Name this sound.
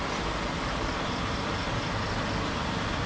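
engine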